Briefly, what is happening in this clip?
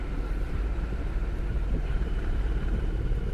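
Honda NC750X motorcycle's parallel-twin engine running steadily as the bike rides along, with road noise.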